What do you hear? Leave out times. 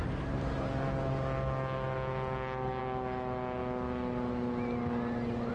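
Radial engine and propeller of a jet-boosted Taperwing Waco aerobatic biplane (the Screaming Sasquatch) droning overhead.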